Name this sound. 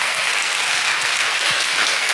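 applause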